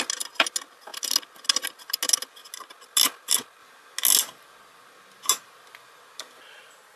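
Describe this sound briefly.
Small metal clicks and taps of nuts and washers being fitted by hand onto the studs of a cast aluminium coffee-maker base.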